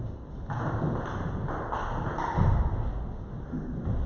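Table tennis ball bouncing and tapping, a quick run of about six light impacts that ring briefly in the hall, between about one and two and a half seconds in.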